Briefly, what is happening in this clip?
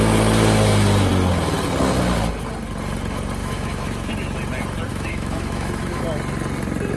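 Small single-cylinder four-stroke engine of a Tao Tao 110 ATV idling steadily.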